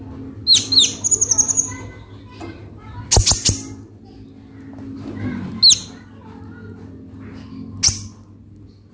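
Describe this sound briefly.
Kolibri ninja (konin) sunbird calling in short bursts of high, rapid chirps and sharp downward-swept notes, the 'ngek ngek' call used as a lure for other birds.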